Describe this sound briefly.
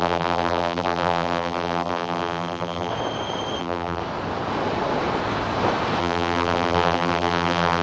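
Onboard sound of a Clubman single-seater race car at speed: its engine running steadily under load, mixed with heavy wind rush over the microphone.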